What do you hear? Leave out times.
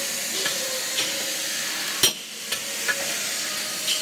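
Steel grating welding machine at work.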